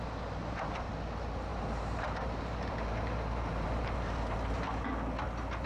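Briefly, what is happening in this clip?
Heavy diesel machinery running steadily: a Hitachi Zaxis 350 excavator and a Fendt tractor's engines as soil is loaded into the tractor's trailer, with occasional knocks.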